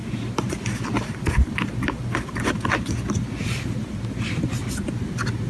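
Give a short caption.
Fingers handling a plastic lotion pump bottle.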